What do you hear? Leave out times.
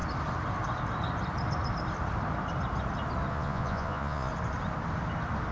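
Steady low rumble of distant traffic, with faint, short bird chirps scattered over it.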